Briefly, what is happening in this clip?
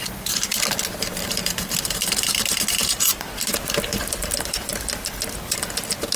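Small hand screwdriver unscrewing screws from the hard plastic body of a vintage Kenner M.A.S.K. Jackhammer toy car. There are irregular clicks and rattles as the screws turn and the plastic vehicle is handled and turned over.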